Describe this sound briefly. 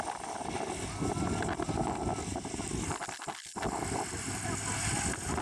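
Mi-2 helicopter's twin turboshaft engines and main rotor at take-off power as it lifts off and pulls away, with a steady high turbine whine.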